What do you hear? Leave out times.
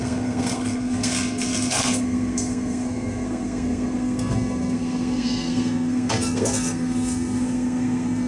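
Light clicks and taps of small tools and parts handled during soldering work, over a steady low hum.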